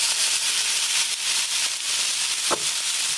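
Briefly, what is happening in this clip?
Striploin steak searing over high heat in a cast-iron pan.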